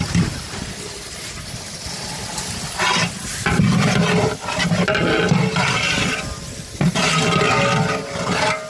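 Long flat metal ladle scraping and stirring halved tomatoes into a big pot of frying onion and ginger-garlic masala. The strokes come in irregular loud bursts, mostly in the second half, over a steady background hiss.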